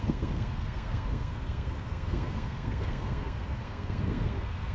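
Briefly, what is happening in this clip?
Wind buffeting the microphone of a handlebar-mounted camera while cycling: a heavy, gusting low rumble over a steady hiss of traffic on wet roads.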